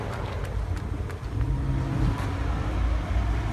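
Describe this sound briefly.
Lamborghini Aventador S's V12 engine running at low revs, its pitch dipping and rising a little as it idles.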